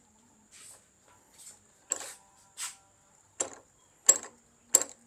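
Motorcycle front brake lever being pumped repeatedly while the hydraulic brake is bled: a run of sharp clicks, soft and uneven at first, then louder and regular at about three every two seconds.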